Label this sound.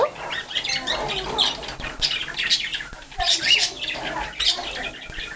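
cockatiel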